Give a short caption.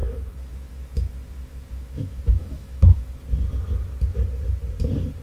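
A few faint computer mouse clicks.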